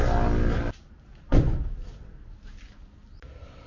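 A car running along the road, engine hum and road noise, cutting off abruptly about a second in. Then a quiet outdoor background with a single sharp thump about half a second later.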